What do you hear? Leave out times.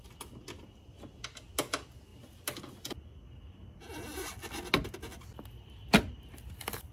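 Irregular clicks, taps and rattles of hand tools, bolts and plastic clips as a car's plastic radiator cover panel is unbolted and pried loose.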